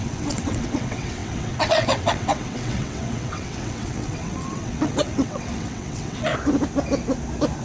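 A flock of domestic chickens clucking as they feed. About two seconds in comes a loud burst of short, sharp calls, the loudest sound here, and quicker runs of short clucks come near the end.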